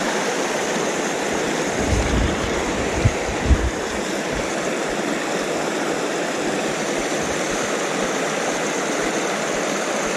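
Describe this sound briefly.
Small moorland stream running over rocks: a steady hiss of rushing water, broken by several short low bumps on the microphone.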